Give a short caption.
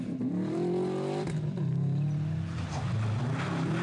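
Subaru WRX STI rally car's turbocharged flat-four engine revving hard and shifting gear as it drives a special stage.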